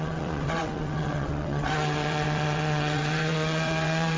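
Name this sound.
race car engine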